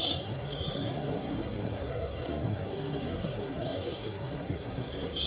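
Diesel-hauled passenger train running, a steady low rumble with short high-pitched squeals that come and go several times.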